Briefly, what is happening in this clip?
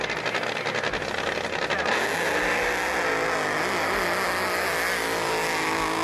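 Supercharged drag boat engine running hard through a pass.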